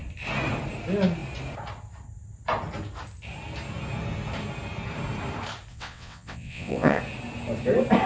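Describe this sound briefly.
Metal suspension and frame parts being handled, a run of sharp clanks and knocks.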